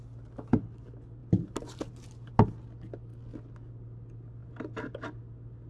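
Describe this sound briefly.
A sealed trading card box being unwrapped and opened by hand.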